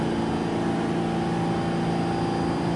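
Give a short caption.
R160B subway car standing in the station, its equipment humming steadily in several low tones.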